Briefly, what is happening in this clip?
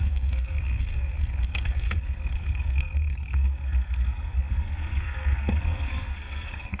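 Steady low rumble of a mountain bike rolling over a rough village road, picked up through a handlebar-mounted action camera, with scattered small rattles and clicks.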